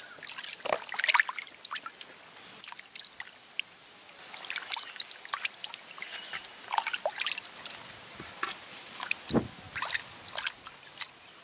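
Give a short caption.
Water pouring, sloshing and splashing as cut fish steaks are washed by hand in a basin of water.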